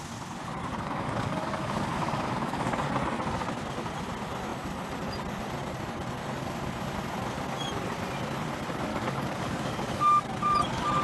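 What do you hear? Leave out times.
Heavy diesel earthmoving machinery running steadily: a Shantui crawler bulldozer and a tipping dump truck.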